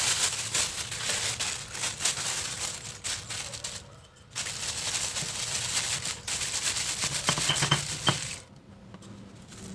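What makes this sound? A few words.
plastic sheet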